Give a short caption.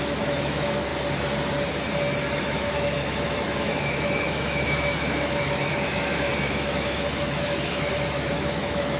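Steady machinery hum with a constant mid-pitched whine over a low drone, unchanging throughout.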